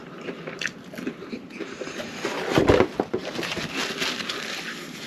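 Close-up chewing and mouth sounds from eating a Double Big Mac, with small wet clicks and crackles throughout and a louder thump about two and a half seconds in; near the end he bites into the burger.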